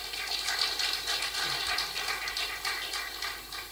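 Audience applauding faintly, a dense patter of claps that dies away near the end.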